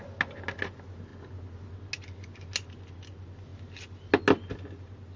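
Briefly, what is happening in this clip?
Small metal parts of an e-bike battery lock barrel and its key clicking and tapping as they are handled and taken apart: scattered sharp clicks, some in quick runs of several, over a low steady hum. A brief louder noise opens it.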